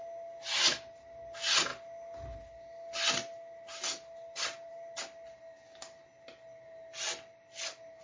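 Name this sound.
knife cutting paper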